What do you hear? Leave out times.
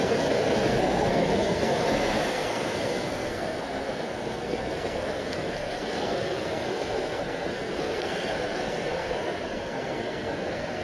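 Sea surf breaking and washing up a sandy beach.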